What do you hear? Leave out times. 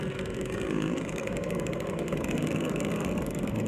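Motor scooter engine running under way, mixed with wind and road noise.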